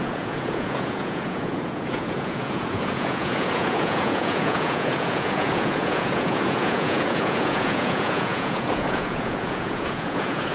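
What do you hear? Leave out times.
Ocean surf.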